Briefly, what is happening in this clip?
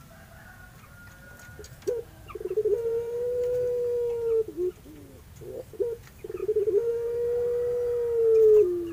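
Puter pelung, a white ringneck dove bred for its long voice, giving a series of about five long, drawn-out coos.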